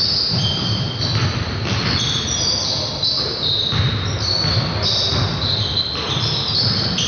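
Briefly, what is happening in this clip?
Basketball game sounds: a ball bouncing on the court amid many short, high-pitched sneaker squeaks, with players' voices calling out.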